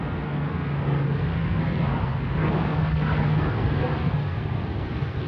Soundscapes > Nature
2 C-17s fly by at beach
Recorded mid-Cape Cod, Bay Side Spring '25 on iPhone 16
fly-by, military, cargo, propeller, planes, c-17, plane, airplane, aircraft, aviation